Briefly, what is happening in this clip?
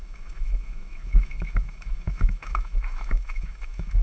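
Devinci Wilson downhill mountain bike ridden fast down a rough dirt trail: a steady low rumble from the tyres and wind on the microphone.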